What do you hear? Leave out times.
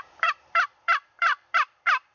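Wild turkey calling.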